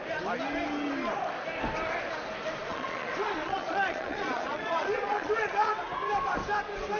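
Arena crowd: many voices talking and shouting at once in a steady din.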